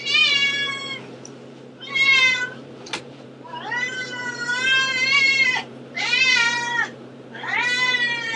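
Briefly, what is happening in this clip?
A domestic cat meowing over and over.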